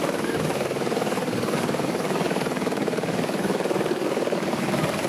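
Helicopter hovering: loud, steady rotor and engine noise.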